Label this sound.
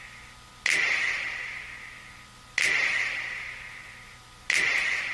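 snap sample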